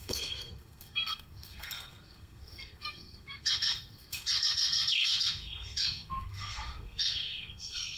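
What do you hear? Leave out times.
Pet cage birds chirping.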